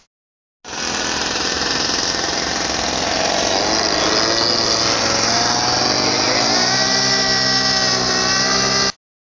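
20cc engine of a radio-controlled model Cessna 182 running at speed in a low pass, its pitch dropping as the plane flies by. The sound breaks off briefly just after the start and again near the end.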